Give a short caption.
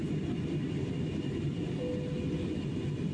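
Steady cabin noise of a jet airliner in flight: a constant low rush of engines and airflow heard from inside the cabin.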